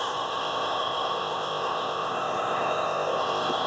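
Electric flush-and-fill pump running with a steady hum, drawing vinegar from a bucket through a hose to pump it through a solar thermal loop.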